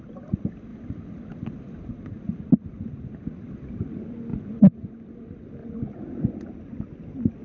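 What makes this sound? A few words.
water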